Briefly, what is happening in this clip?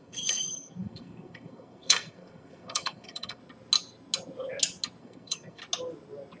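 Torque wrench ratcheting on the exhaust flange nuts of the front head pipe: sharp, irregular clicks throughout.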